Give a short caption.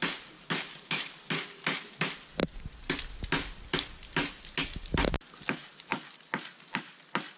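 A blade chopping repeatedly into the green trunk of a standing sapling.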